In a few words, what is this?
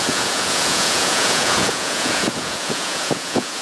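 hurricane wind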